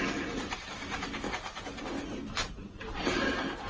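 A boar-bristle shaving brush being worked over shaving soap to load it: faint, soft rubbing and swishing, with one brief sharp click about two and a half seconds in.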